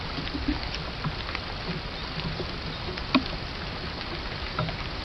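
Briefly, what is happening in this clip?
A red squirrel scrabbling and tapping on a fallen log: scattered small scratches and taps over a steady hiss.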